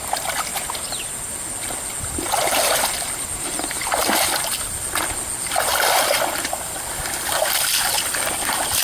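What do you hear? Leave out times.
Water sloshing and splashing as a person wades thigh-deep through a muddy pond.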